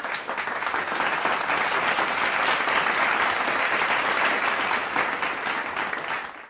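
Audience applauding: dense clapping that stops abruptly near the end.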